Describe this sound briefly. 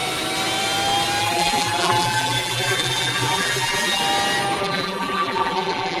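2016 Victory Empulse TT electric motorcycle on a chassis dyno: the electric drive's whine, a stack of tones climbing slowly as the rear wheel spins up on the roller, over a rushing hiss.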